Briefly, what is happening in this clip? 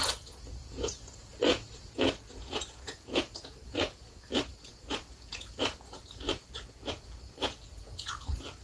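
Person chewing crunchy green vegetables with noodles close to the microphone, including fresh green chili and half-cooked broccoli.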